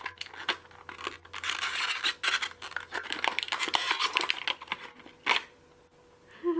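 Hands tearing and scratching open a keychain's plastic-and-cardboard blister pack: a run of rough tearing, rustling and small clicks, then a single sharp click about five seconds in.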